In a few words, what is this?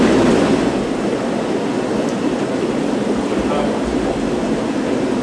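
aquarium filter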